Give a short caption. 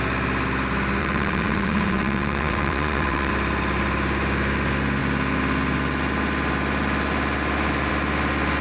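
Powertrac Euro 55 tractor's diesel engine running steadily at raised speed, its pitch shifting slightly up and down.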